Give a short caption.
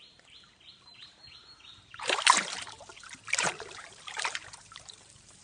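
Water lapping and trickling around a small floating Lego boat.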